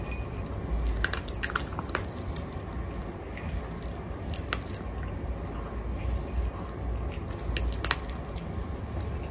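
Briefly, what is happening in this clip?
Pomeranian eating dry kibble from a bowl.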